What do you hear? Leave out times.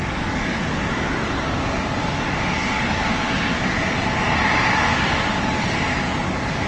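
Airbus A220-300's Pratt & Whitney geared turbofan engines running at taxi power: a steady jet rush with a faint whine.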